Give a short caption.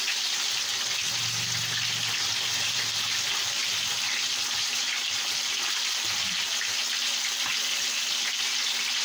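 Pieces of fish frying in hot oil in a skillet: a steady sizzle.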